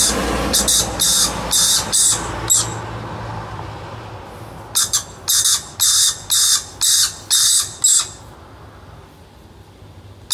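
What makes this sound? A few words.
lorikeet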